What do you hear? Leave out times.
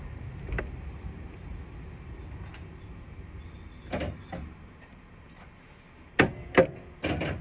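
Tram running on street track: a steady low rumble with frequent short clicks and knocks from the wheels and running gear.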